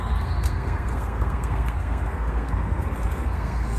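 Outdoor background noise: a steady low rumble, with a faint short high chirp about half a second in.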